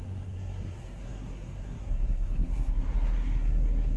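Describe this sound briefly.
Heavy vehicle's engine running as it drives, heard from inside the cab.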